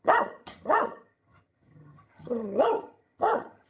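A dog barking about five times in a row, with short gaps of half a second to a second between barks and a longer pause around the middle. Each bark rises and falls in pitch.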